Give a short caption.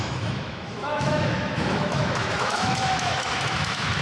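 Youth basketball game in a large echoing gym: a ball being dribbled, sneakers squeaking on the hardwood, and children and adults calling out.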